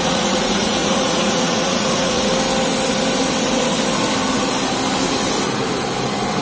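Robot vacuum cleaners, an Aldi Easy Home robovac and an iRobot Roomba e5, running: a steady whirring motor noise with a faint hum.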